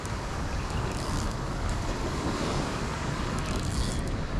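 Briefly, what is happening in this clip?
Wind buffeting the microphone over surf washing up a sandy beach: a steady, rumbling rush of noise.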